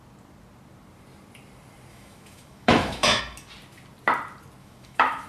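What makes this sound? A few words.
cookware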